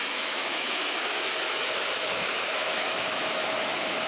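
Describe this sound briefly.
Airbus A380's four Rolls-Royce Trent 900 turbofans at approach power as the airliner passes low overhead on final approach.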